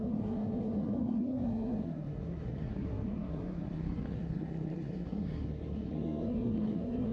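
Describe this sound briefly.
A motor vehicle's engine running.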